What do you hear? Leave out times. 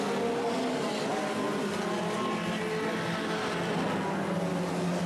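A pack of Pro 4 race trucks' engines running at racing speed around a short oval, several overlapping engine notes rising and falling.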